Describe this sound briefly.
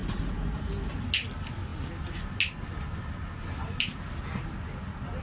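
A brief scuffle of paws on the floor as a dog and cat tussle.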